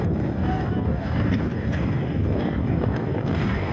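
Loud, steady road and wind noise from riding on the back of a moving utility truck, with the truck's engine running underneath.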